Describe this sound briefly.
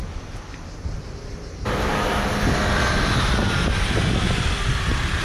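Outdoor street ambience: wind rumbling on the microphone over traffic going by, the sound changing abruptly at a few cuts.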